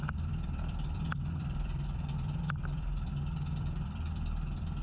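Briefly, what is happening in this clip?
Outrigger fishing boat's engine running steadily under way, with the rush of water and wind around the hull.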